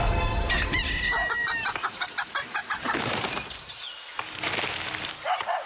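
A heavy thud fades out at the start, then hens flap their wings in a rapid flurry of about five strokes a second with small clucks mixed in. A few short clucks come near the end.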